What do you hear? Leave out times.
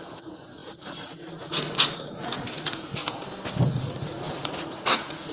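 Clear adhesive tape pulled off its roll and pressed onto a rubber seal strip by gloved hands: rustling and crinkling with several sharp rips and crackles.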